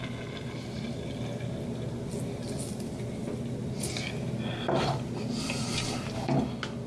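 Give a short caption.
Scattered small clicks and knocks of a plastic toothbrush and toothpaste tube being handled at a bathroom sink, with a few short rustling scrapes, over a steady low hum.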